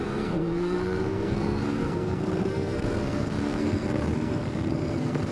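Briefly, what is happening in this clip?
Motorcycle engine accelerating hard, its pitch rising.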